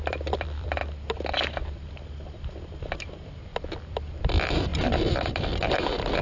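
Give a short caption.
Scattered short scrapes and rustles of paramotor harness gear over a steady low rumble, with no engine running.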